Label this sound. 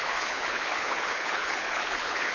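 audience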